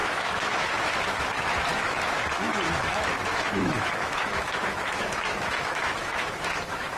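Studio audience applauding, dying away near the end.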